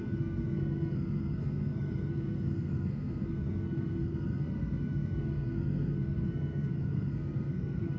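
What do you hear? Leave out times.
Jet airliner cabin noise on the ground: the engines running at low power with a steady hum of several held tones over a low rumble.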